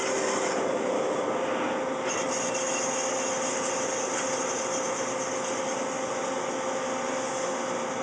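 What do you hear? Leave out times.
Hwacheon Hi-Tech 200A CNC lathe running and cutting metal.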